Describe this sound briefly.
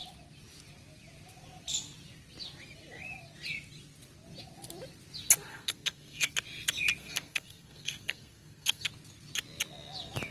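A cow mooing.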